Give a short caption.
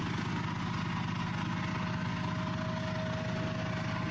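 VST 135 DI Ultra power tiller's single-cylinder diesel engine running steadily as it tills a wet paddy field.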